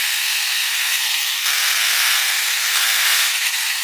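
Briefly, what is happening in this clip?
Gas torch flame hissing steadily as it heats a steel gate frame for a hot-applied plum brown finish.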